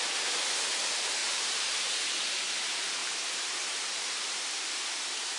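Waterfall rushing steadily, a constant roar of falling water that slowly gets a little quieter.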